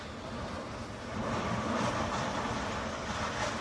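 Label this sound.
wind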